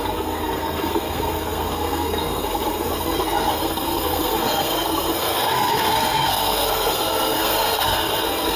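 Single-phase capacitor electric motor running on reduced voltage through a series test lamp, humming steadily. The running noise swells louder about two-thirds of the way through as the motor picks up speed; its speed keeps rising and falling, a fault whose cause is not known.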